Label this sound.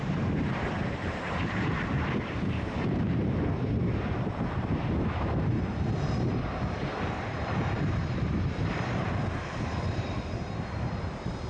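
airplane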